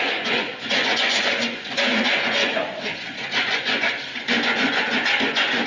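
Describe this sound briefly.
Flexible corrugated aluminium chimney duct crinkling and rasping as it is handled and stretched out by hand, in a quick run of scraping rustles.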